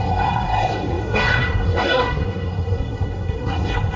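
A horn tooting twice, two short steady notes of about half a second each, in quick succession over nearby voices.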